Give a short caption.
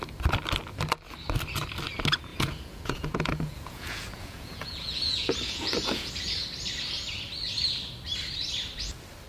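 Close-up food-prep sounds from a stainless steel Sierra cup: sauce poured over a block of tofu and chopped green onions sprinkled on, with many small clicks and taps.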